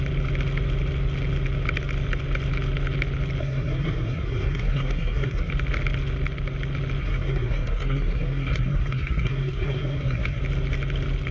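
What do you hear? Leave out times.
Helicopter engine and main rotor running steadily in low, level cruise flight, heard from inside the cockpit as a constant low drone.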